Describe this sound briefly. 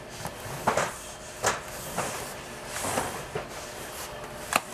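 Large flat cardboard boxes of boxed shelving sliding and scraping against each other, with a series of knocks and thumps as one is dragged off the stack and tipped down.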